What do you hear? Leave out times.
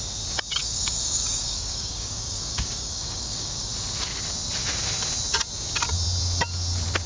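Steady high-pitched trilling of insects, with a few sharp small metal clicks as a folding canister stove is screwed onto its gas canister and its pot supports are unfolded.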